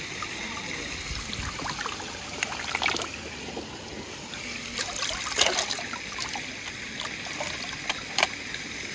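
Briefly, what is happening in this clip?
A steady trickle of running water, with a few faint clicks scattered through it.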